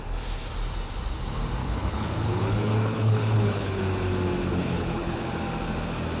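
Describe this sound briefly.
Class 158 diesel multiple unit idling at the platform.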